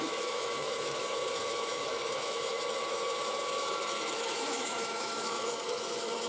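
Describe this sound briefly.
Presto PopLite hot-air popcorn popper running: a steady fan-motor whir with a dense rattle of kernels being blown around the heating chamber, before any popping starts.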